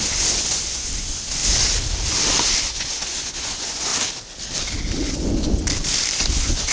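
Snowboard sliding and scraping over snow, with wind rushing over the camera's microphone as it rides. A steady, loud rush that dips briefly about four seconds in before a lower rumble returns.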